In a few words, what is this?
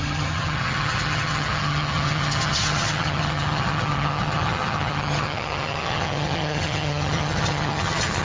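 tractor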